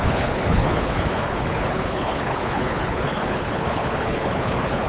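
Steady rushing of water and wind, as from a boat under way, with wind buffeting the microphone in two brief low thumps near the start.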